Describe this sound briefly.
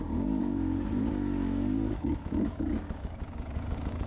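Dirt bike engine heard from the rider's helmet camera, revving up and down over and over as the bike is ridden along a rough bush trail.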